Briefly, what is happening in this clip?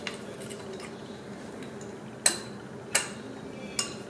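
Small metal tools and caster parts clicking and clinking while being handled.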